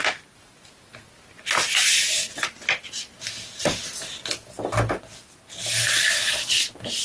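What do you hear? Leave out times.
A sheet of paper being folded and creased by hand on a wooden tabletop: faint rustling and sliding in short spells.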